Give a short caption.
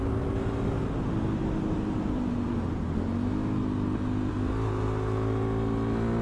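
Suzuki DR-Z400SM's single-cylinder four-stroke engine running on tall 16/38 highway gearing.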